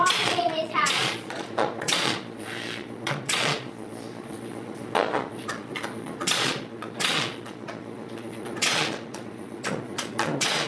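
Pneumatic nail gun firing nails through a siding panel into a wooden frame: about a dozen sharp shots at irregular intervals, several in quick succession near the end. A steady low hum runs underneath.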